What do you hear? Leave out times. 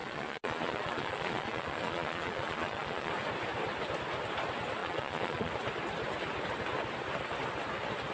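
Heavy tropical rain pouring down, a loud, dense, steady hiss heard from inside a wooden hut.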